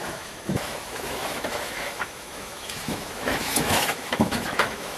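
A caver's suit and harness gear scraping and knocking against rock while climbing through a tight passage: irregular scrapes and small clicks, busiest and loudest a little past the middle.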